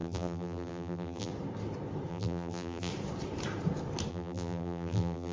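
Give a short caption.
Trading cards dealt one at a time from a handheld stack onto piles on a playmat.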